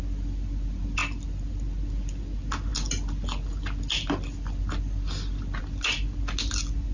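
Metal fork tapping and scraping on a plastic tray as it cuts through soft sponge cake: scattered light clicks, with a few sharper ones about halfway and again later. Quieter chewing mouth sounds run between the clicks, over a steady low hum.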